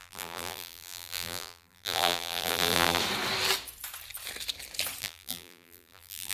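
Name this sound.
jewelry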